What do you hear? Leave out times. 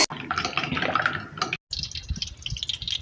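Small electric blender jar grinding coriander and green chilli chutney, running steadily.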